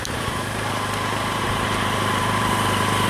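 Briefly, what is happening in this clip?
A motorcycle engine running as it approaches, growing steadily louder.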